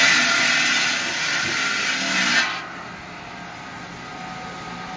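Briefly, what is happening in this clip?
Water-cooled circular blade of a stone-cutting saw grinding through a large stone boulder.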